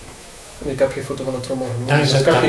Louvain, Belgique - Jacques Sergeys
Talking about the Leuven bells in the house of Jacques Sergeys, a former bellfounder. In this place, people speak dutch, but Jacques is perfectly bilingual.
Leuven, Belgium, 8 March 2014